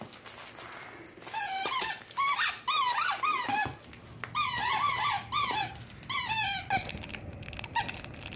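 Squeaker in a plush Grinch dog toy squeaking over and over as a Dalmatian chews it, in three runs of quick squeaks.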